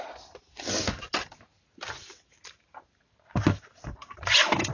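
Paper being handled, with irregular rustling and crinkling in short bursts, the strongest about a second in and near the end.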